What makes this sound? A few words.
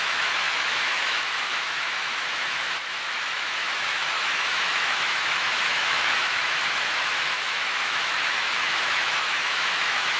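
rain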